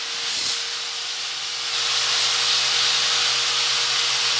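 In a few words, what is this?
angle grinder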